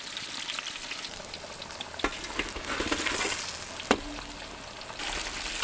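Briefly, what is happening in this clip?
Turmeric-marinated fish pieces sizzling and crackling as they deep-fry in hot vegetable oil in a large iron kadai, a dense steady hiss.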